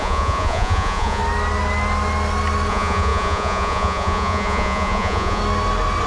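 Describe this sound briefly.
Emergency-vehicle siren sounding continuously.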